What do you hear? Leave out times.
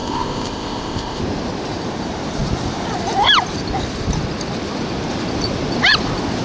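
Dogs giving short, high-pitched barks and yips at irregular intervals, about a dozen in all.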